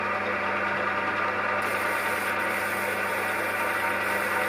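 Myford Super 7B lathe running steadily while facing a mild steel gear blank: a constant motor hum under an even mechanical whir, with a faint higher hiss joining about two seconds in.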